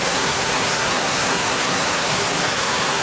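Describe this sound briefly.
Small creek waterfall: water rushing steadily over rock ledges in a loud, even hiss.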